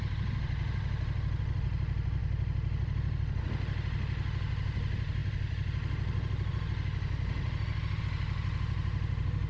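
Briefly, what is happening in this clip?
KTM 1290 Super Duke R's V-twin engine running steadily.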